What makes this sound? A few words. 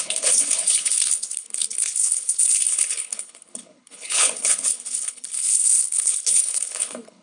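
foil wrapper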